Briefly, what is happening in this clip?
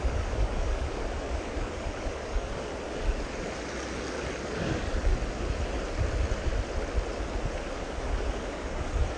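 Shallow mountain river running over cobbles: a steady rush of water, with low buffeting on the microphone now and then.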